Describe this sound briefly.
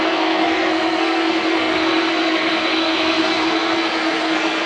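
Airbus A300B4-605R airliner's turbofan engines running at steady low power as the jet taxis: an even, loud jet rush and whine, with a low steady hum and a thin high whistle over it.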